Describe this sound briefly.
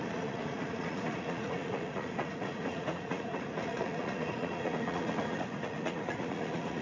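Empty coal hopper cars of a freight train rolling past close by: steady wheel rumble and clickety-clack over the rail joints.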